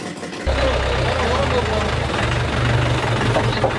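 Mahindra 4x4 jeep's engine idling steadily, starting abruptly about two-thirds of a second in.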